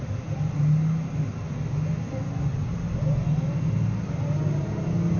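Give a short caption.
Handheld hair dryer running steadily, a constant motor hum and air rush, with voices in the background.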